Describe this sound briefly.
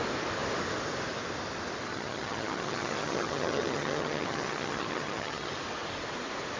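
Sea surf breaking and washing over shoreline rocks: a steady rushing that swells louder a few times.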